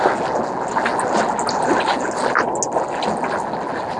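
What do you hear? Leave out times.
Shallow stream running and rippling over stones.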